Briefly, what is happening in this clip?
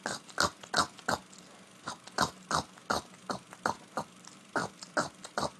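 Someone munching popcorn.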